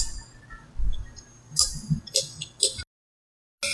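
Several faint, sharp computer mouse clicks, with soft low thumps near the start and about a second in.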